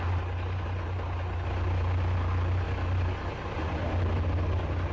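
BMC TM-140 truck's diesel engine running steadily, heard close to its muffler: a loud, deep, even exhaust drone.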